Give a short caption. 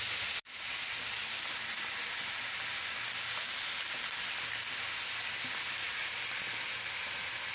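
Bone-in lamb pieces frying in oil in a grill pan, a steady sizzle, with the tongs that turn them knocking lightly now and then.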